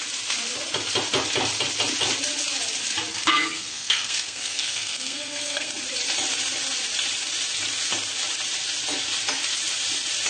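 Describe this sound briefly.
Chopped onions and green chillies sizzling as they hit hot oil in a kadai and fry, with a metal spoon scraping and stirring them.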